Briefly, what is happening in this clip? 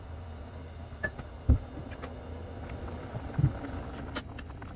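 Stew simmering in an earthenware pot: a steady soft bubbling.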